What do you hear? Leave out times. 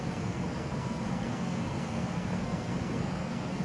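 Steady low rumble and hum with a hiss over it, unchanging throughout: the ambient noise of an underground railway station and tunnel.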